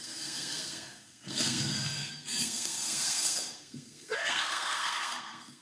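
A woman breathing hard and gasping in loud, rough, strained stretches of voice without words, the loudest in the middle and another near the end.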